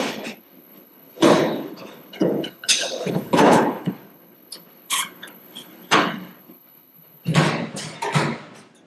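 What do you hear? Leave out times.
Stainless steel pressure fryer lid and hinge parts knocking and scraping against one another in a string of separate clanks and slides as the lid is fitted onto the fryer.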